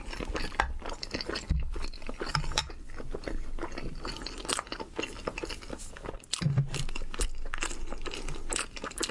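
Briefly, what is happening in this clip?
Close-up eating sounds: a person chewing and biting into sticky, sauce-glazed eel and glazed chicken pieces, with a steady run of wet mouth clicks and crunches. There are a few louder smacks along the way.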